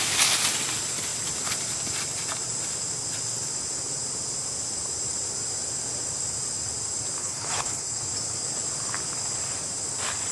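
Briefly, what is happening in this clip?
A steady, high-pitched chorus of insects.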